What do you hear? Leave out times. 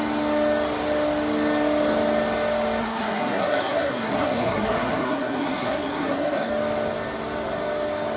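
Steady hum of injection moulding machines running in a factory hall, several tones held throughout.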